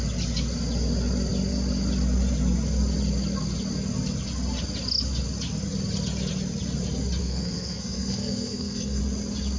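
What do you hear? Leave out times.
Steady insect chorus, a constant high-pitched trilling at several pitches over a low rumble.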